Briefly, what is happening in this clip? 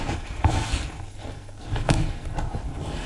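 Hands squeezing and crumbling reformed gym chalk: irregular crunches with soft, powdery rustling.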